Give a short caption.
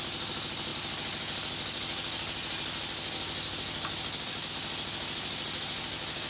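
Band sawmill running and cutting jackfruit logs: a loud, steady machine noise with a strong high hiss over a low hum.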